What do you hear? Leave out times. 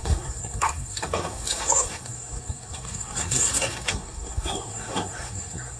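A solar panel's metal frame being lifted and set onto the rails of a metal ground-mount rack: scattered knocks, clicks and scrapes of frame against rails.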